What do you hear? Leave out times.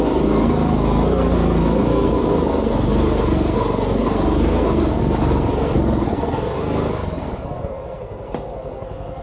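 Honda XR190 motorcycle engine running steadily under way, its pitch and level holding fairly even.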